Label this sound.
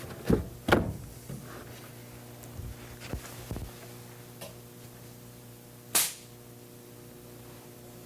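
wooden model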